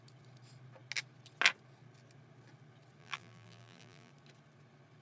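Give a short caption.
Plastic PB pipe fittings being handled and assembled: scattered sharp clicks and knocks of hard plastic parts, about ten over the stretch, as caps are unscrewed and inner parts are pulled out and fitted into a cross tee.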